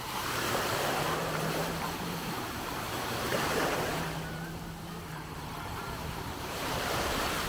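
Small waves breaking and washing up the sand, the surf swelling and easing every few seconds. A steady low motor hum runs underneath.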